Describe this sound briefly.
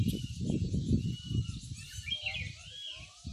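Birds chirping over and over in short, quick calls.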